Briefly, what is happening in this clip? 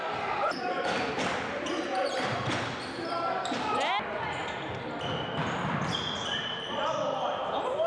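Live basketball game sound in a gymnasium hall: the ball bouncing on the hardwood, with shoes squeaking and players and spectators calling out throughout.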